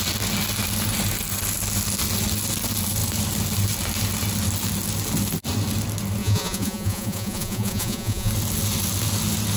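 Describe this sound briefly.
Fermented cornmeal batter sizzling in hot oil as ladlefuls are spooned into an iron wok, frying into small flat cakes.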